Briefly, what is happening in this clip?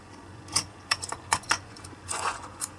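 Cordless drill drilling into the diecast metal baseplate of a Matchbox model car: two runs with a steady motor whine.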